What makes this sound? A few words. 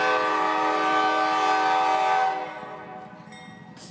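train horn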